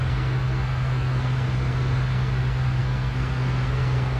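Steady in-flight drone of a Cessna T210N Centurion's turbocharged six-cylinder Continental engine and propeller, heard through the cockpit intercom audio feed, with a constant low hum and even noise.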